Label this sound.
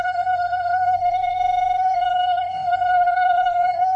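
siren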